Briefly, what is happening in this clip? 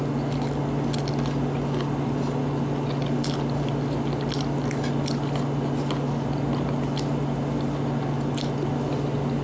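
A person chewing a mouthful of lamb and rice, with scattered small mouth clicks and smacks, over a steady low hum.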